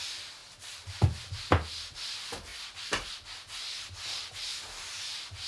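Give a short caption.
Scrubbing and wiping strokes rubbing over hard surfaces, with scattered knocks and clunks.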